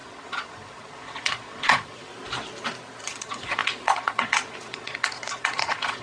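Light plastic clicks and snaps from a small hard-plastic clockwork toy's shell being handled and prised apart into its two halves. There are scattered clicks, a sharper one about one and a half seconds in, and a quick run of clicks over the last few seconds as the halves come apart.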